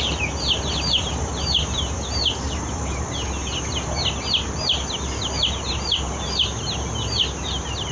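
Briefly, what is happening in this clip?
Chickens peeping.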